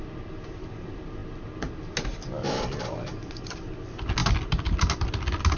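Trading cards being handled on a tabletop. There is a short rustle about two and a half seconds in, then a quick run of light clicks and taps in the last two seconds as cards are set down and squared up.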